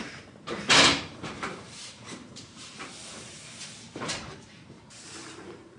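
Large cardboard box being handled and set down: one loud scraping thump about a second in, then scattered lighter knocks and cardboard rustles.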